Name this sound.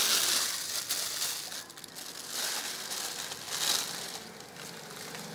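plastic bag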